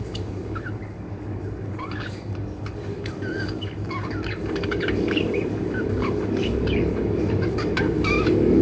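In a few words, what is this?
budgerigar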